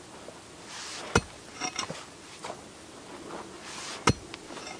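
Pickaxe striking hard, dry dirt twice, about three seconds apart, each blow a sharp impact followed by a few small clicks.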